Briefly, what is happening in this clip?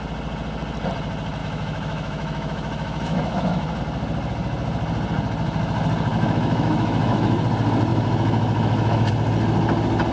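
Small Deutz narrow-gauge field-railway locomotive's engine running steadily as it hauls a train of tipper wagons along the track.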